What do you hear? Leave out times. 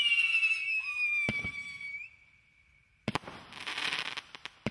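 Bandito firework firing.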